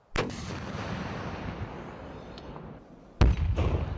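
An RPG-7 rocket-propelled grenade launcher fires with a sharp blast about a third of a second in, followed by a long rumbling tail. About three seconds later the warhead explodes on the target in a second blast, louder and deeper than the first.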